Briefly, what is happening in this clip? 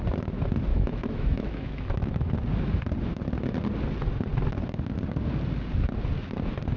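Professional fireworks display: a rapid, continuous barrage of shell bursts and bangs.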